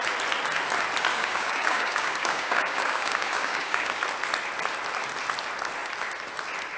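A congregation applauding with dense, steady clapping that tapers off near the end.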